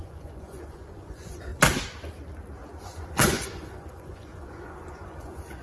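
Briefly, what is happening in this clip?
Axe splitting firewood.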